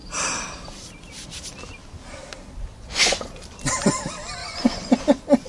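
A dog being petted gives short, sharp snorts, the loudest a little past the middle, followed near the end by a quick run of short pitched sounds, about five a second.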